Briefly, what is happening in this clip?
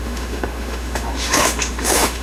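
Close-up eating sounds.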